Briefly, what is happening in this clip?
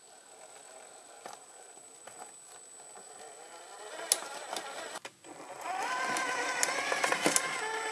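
Electric drive motor and gear whine of a 1/8-scale Traction Hobby KM5 G550 RC crawler climbing rocks, the pitch rising and falling with the throttle.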